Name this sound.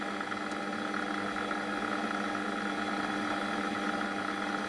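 lathe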